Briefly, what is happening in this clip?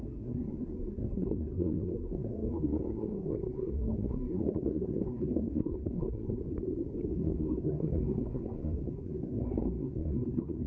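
Stream water flowing around a small whirlpool.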